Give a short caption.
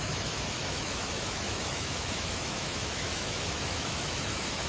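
Wide waterfall in full flow: a loud, steady rush of falling water, shifting slightly in tone several times.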